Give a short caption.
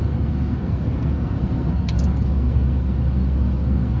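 Steady low rumble of road and engine noise heard inside a moving car.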